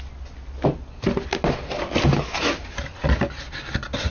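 Cardboard box being opened and handled: a quick run of knocks, clicks and rustles of cardboard flaps and packaging, starting about a second in.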